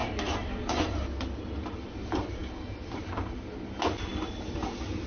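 A spatula scraping and knocking in a pan of cooking moong dal halwa as it is stirred, with one sharp knock about four seconds in, over a steady low hum.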